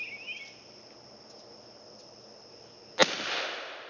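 A single gunshot from a hammer-fired long gun about three seconds in, its report echoing away through the woods for about a second. Before it, insects keep up a steady high tone, with a few bird chirps near the start.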